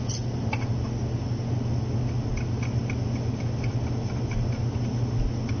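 Wax crayon on paper while colouring, heard as a few faint ticks and one brighter click over a steady low hum.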